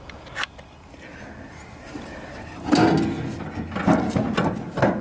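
Old drive belt of an MTD Signature 2000 riding mower being pulled out by hand, dragging and scraping against the pulleys and steel brackets. A single click comes just under half a second in, and from about two and a half seconds in there is a stretch of rubbing and scraping with several sharp knocks.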